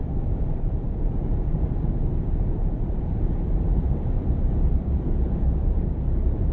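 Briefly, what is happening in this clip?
Heavy construction machinery's diesel engines running steadily, a loud low rumble.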